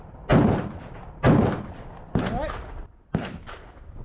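Colt LE6940 M4-style AR-15 rifle firing 5.56 mm rounds: two loud shots about a second apart, each trailing off in an echo. Two fainter sharp reports follow.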